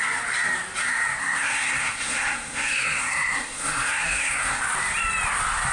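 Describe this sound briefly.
Crows cawing repeatedly.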